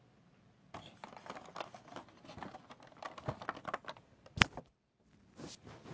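Crinkling and rustling of a Funko Pop's cardboard box and clear plastic tray being handled, with one sharp snap about four and a half seconds in. After a brief silence come two soft swishes of packaging.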